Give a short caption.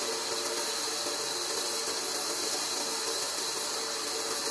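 Large vertical bandsaw running steadily with no wood being cut: a constant machine hum and whir with a strong steady hiss.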